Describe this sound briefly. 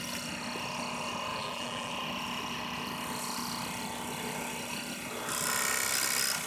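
Hikari HX6814 industrial overlock sewing machine (serger) running at high speed while stitching fabric.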